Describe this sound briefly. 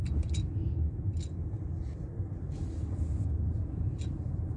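Steady low rumble of a car driving, heard from inside the cabin.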